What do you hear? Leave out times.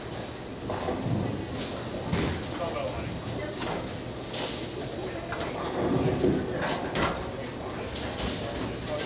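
Bowling alley din: the low rumble of balls rolling on the lanes.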